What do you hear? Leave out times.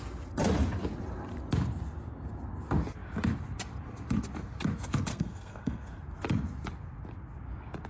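A basketball dribbled on an asphalt driveway.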